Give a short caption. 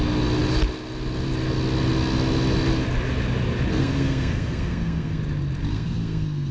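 Zamco motorcycle engine running under way, its revs stepping up and down with gear changes.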